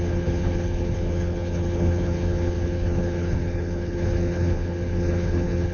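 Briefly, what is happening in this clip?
Outboard motor running steadily at cruising speed, pushing a small boat along; a constant engine drone with no change in pitch.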